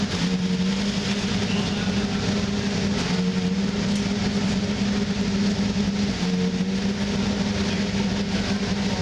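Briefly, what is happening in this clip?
An engine running steadily at one low pitch over a wash of background noise, with a few brief dips and small shifts in pitch.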